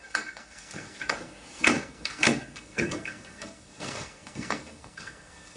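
Plastic handling noises: a clear plastic drain tube being pushed down into a white plastic drain pipe. It makes an irregular series of knocks and clicks, the loudest about two seconds in.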